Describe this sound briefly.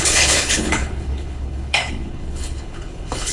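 Steel kitchen utensils being handled.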